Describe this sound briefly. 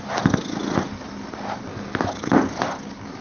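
Domestic cat purring while its fur is brushed with a grooming brush.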